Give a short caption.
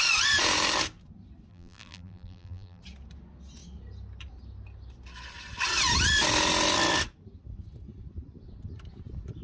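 DeWalt 18V brushless impact driver driving wood screws through a steel angle bracket into timber.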